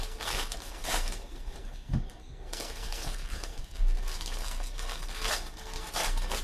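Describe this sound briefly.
Foil wrappers of Panini Prizm football card packs crinkling and rustling in irregular spurts as the packs are opened and crumpled by hand.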